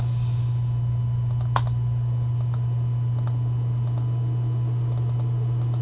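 Sparse, short clicks from a computer mouse and keyboard, a dozen or so spread unevenly, over a steady low electrical hum.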